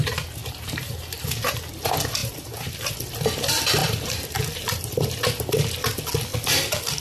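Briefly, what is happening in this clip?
A ragado, a traditional stone masala grinder, grinding wet spice paste.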